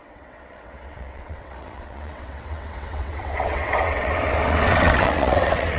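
Renfe Class 121 Avant electric multiple unit passing. Its rushing noise builds from about half a second in, is loudest about four and a half seconds in as the train goes by close, and starts to fade near the end.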